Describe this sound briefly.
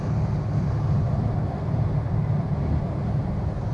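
Semi-truck engine and road noise from inside the cab while driving.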